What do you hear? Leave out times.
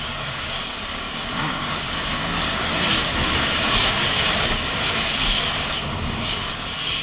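Dirt bike engine running under way, its revs rising and falling as it is ridden over a rough track, with wind rushing over the camera microphone.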